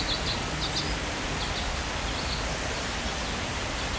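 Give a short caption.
Outdoor ambience: a steady hiss of breeze and rustling leaves.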